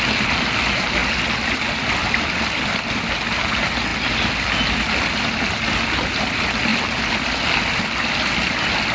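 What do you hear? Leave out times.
Running water of a small stream, a steady, even sound.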